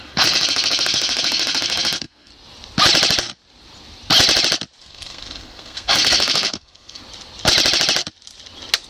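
Electric airsoft rifle firing on full auto: one long burst of about two seconds, then four short bursts. A few sharp single clicks follow near the end.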